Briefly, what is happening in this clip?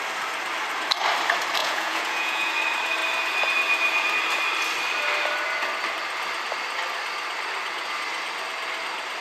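Electric city tram running on street track amid traffic noise, with long steady high squeals from the wheels at times.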